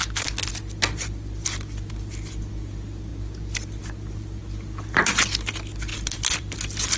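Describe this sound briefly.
Plastic piping bag crinkling and tearing as thick green slime is squeezed and pulled out of it by hand, with the slime's sticky crackling.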